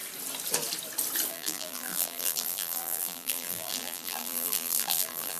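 Water from a kitchen sink's pull-out sprayer running over a wet puppy in a stainless steel sink, with uneven splashing throughout.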